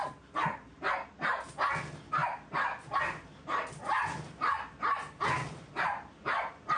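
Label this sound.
dog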